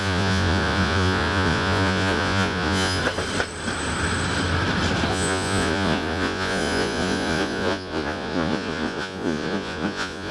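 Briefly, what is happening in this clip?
Passenger train running along the line, heard from a coach window: a steady rumble with wheels clacking over rail joints, and a few brief high-pitched wheel squeals.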